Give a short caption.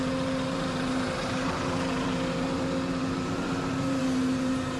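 Volvo 235EL excavator's diesel engine running steadily at working speed while the machine digs, heard from inside the cab.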